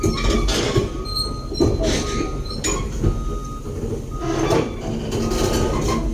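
Crawler excavator running and travelling, its steel tracks clanking and squealing, with a steady high whine under the clatter.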